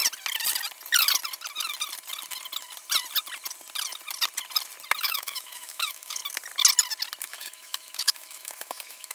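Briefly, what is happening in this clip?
Handling noise right at the microphone: playing cards and fingers rubbing, sliding and tapping against it, a busy run of squeaky scrapes and sharp clicks.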